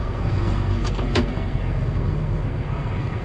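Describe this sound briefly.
Tractor engine running steadily while spreading slurry.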